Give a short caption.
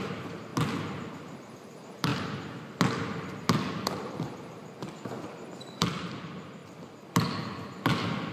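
A basketball bouncing repeatedly on a gym floor.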